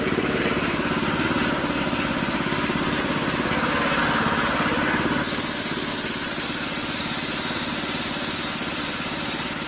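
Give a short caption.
Compressed-air paint spray gun hissing steadily as it sprays paint onto a motorcycle wheel rim.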